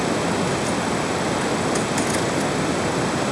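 Steady hiss of room noise, with a few faint light scrapes and ticks of a kitchen knife peeling the skin off a root vegetable held in the hand, clustered around the middle.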